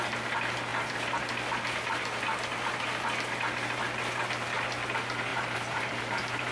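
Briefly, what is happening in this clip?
Belt-driven line shaft machinery and an antique drill press running: a steady, dense crackle of small irregular ticks from the belts and gearing over a constant low hum.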